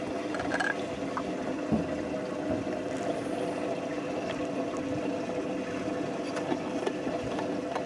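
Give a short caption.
A small electric motor on a fishing boat hums steadily, with a few faint clicks and knocks.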